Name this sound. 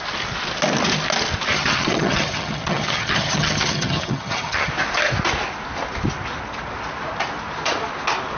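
sword strikes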